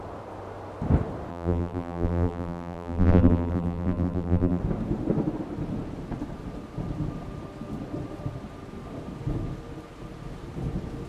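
Thunder with rain: a sharp crack about a second in, a louder clap about two seconds later, then a long low rumble that rises and falls over a steady rain hiss.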